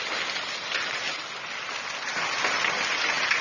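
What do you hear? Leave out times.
Heavy hail falling with rain, a dense steady crackling hiss of hailstones striking the ground and surrounding surfaces.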